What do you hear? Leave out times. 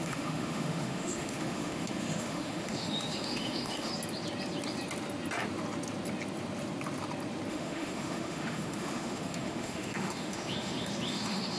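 Wheaten terrier gnawing kernels off a corn on the cob: faint, irregular clicks and crunches of teeth on the cob.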